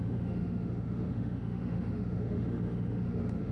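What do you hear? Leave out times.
Piper Warrior's engine and propeller running steadily at part power, heard from inside the cockpit as an even drone. A few faint clicks are heard over it.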